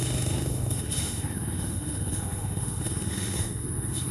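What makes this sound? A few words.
car, cat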